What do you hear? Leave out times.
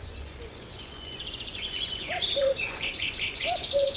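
Woodland birdsong: several small birds chirping and trilling.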